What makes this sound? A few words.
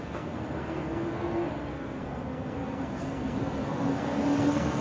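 vehicle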